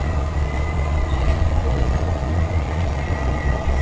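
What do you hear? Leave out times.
Chicago 'L' rapid-transit train running on elevated track as it pulls into a station, heard from inside the lead car: a steady rumble of wheels and motors with a thin steady whine above it.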